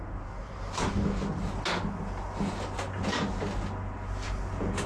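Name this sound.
starter motor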